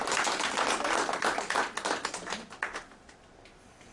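Audience applauding, a dense patter of clapping that dies away about three seconds in.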